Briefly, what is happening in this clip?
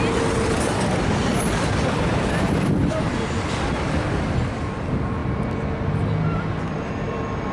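City street traffic noise: cars and scooters driving past in a steady wash of road noise.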